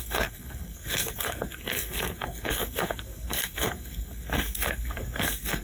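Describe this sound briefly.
Hands squeezing and scrunching a tape-covered paper squishy, its glossy surface crinkling and crackling in many sharp, irregular crinkles.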